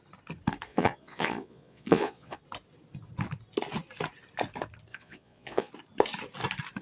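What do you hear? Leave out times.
A metal spoon clinking and scraping in a plastic tub as half-roasted nakhumad lumps are dropped in and stirred through a thick paste.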